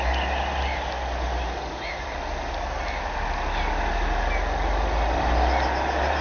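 Heavy diesel truck engine running steadily, a low hum under a rushing noise, with short high chirps repeating about every half second to a second.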